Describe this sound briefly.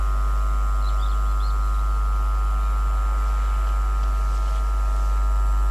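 Rails singing ahead of an approaching Class 66 diesel freight train: a steady, high, multi-pitched ringing over a low rumble.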